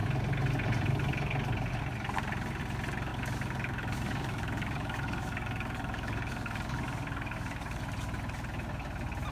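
A Kioti CK3510 compact tractor's diesel engine runs steadily as the tractor creeps along in low range. The engine fades slightly as it moves past.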